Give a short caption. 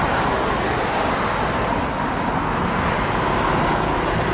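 Steady rushing hiss from the steam locomotive 60009 Union of South Africa, an LNER A4 Pacific, standing in steam with steam and exhaust escaping continuously.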